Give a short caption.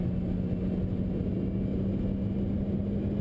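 Nissan GT-R's twin-turbo V6 heard from inside the cabin under hard driving.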